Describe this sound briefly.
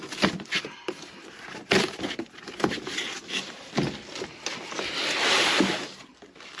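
Stapled cardboard box being pulled open by hand: sharp cracks and knocks as the flaps tear free of the staples.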